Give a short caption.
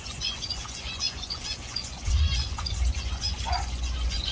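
Small aviary finches chirping and chattering in rapid, continuous high calls, over the trickle of a small recirculating waterfall.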